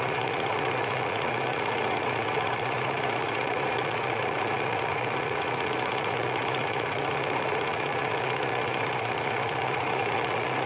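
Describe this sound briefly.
Super 8 film projector running, a steady mechanical hum that does not change.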